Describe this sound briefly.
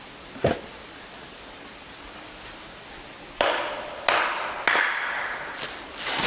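Hatchet chopping wood at ground level.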